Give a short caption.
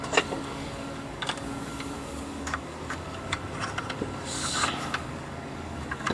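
Scattered light metal clicks and taps from a tool being fitted and worked on the top of a GM steering column.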